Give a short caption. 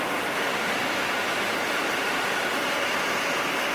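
Yuchai 200 kW (250 kVA) diesel generator set running, a steady, even engine noise that holds at one speed throughout.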